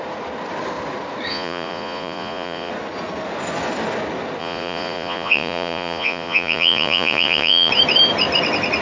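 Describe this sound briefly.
Steady din of a busy exhibition hall with model trucks running.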